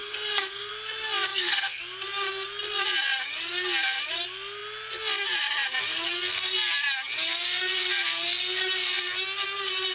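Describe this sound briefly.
Dremel rotary tool with a small carving bit grinding into wood, a high motor whine whose pitch sags and recovers again and again as the bit bites in and eases off.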